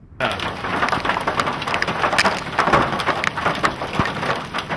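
Hailstorm: hail and rain falling hard, starting suddenly about half a second in. Many sharp separate hail impacts stand out over a dense, steady patter.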